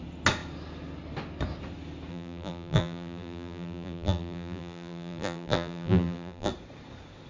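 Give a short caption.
Wooden rolling pin working a sheet of laminated croissant dough on a floured metal counter: scattered sharp knocks and clicks as the pin is handled and set against the counter, with stretches of rubbing and rustling as the dough is rolled and lifted.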